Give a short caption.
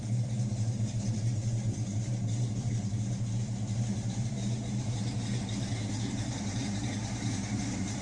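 Box-body Chevrolet Caprice idling steadily through Flowmaster 40 Series mufflers, a low, even exhaust note with no revving.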